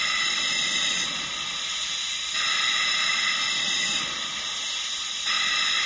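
Steady hiss of oxygen flowing through a Flow-Safe II+ BiLevel CPAP generator and face mask. The hiss brightens and dulls in turn about every one and a half seconds as the device runs in bi-level mode, holding about 10 on inspiration and 5 on expiration.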